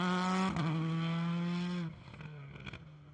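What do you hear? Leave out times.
Rally cars driven flat out on a special stage, one after another, their engines revving up and dropping back through gear changes as each passes close.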